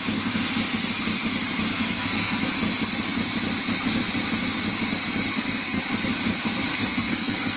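454 big-block V8 of a 1987 K30 truck idling steadily at a very low idle, the alternator charging at about 14.5 volts. It runs rough and noisy, its muffler nearly fallen off and its air pumps only half connected.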